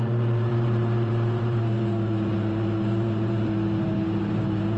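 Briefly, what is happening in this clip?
Unlimited hydroplane's Lycoming T55 turbine engine running at speed, heard onboard: a steady whine over a rush of wind and water.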